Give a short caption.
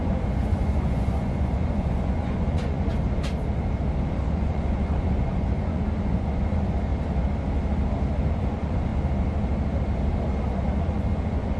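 Steady cabin noise inside a Boeing 777-300ER in flight or on the ground: a continuous low rumble of engines and airflow, with a faint steady high whine and a few faint clicks.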